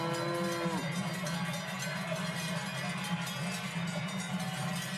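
A cow's long moo that rises and then drops off about half a second in, followed by many cowbells clanging.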